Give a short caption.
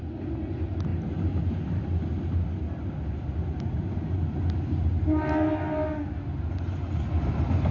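A KA Logawa passenger train hauled by a diesel locomotive approaches and passes close by with a steady engine rumble.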